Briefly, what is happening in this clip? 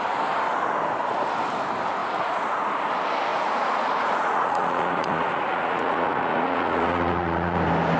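A twin-engine amphibious water bomber flying low overhead.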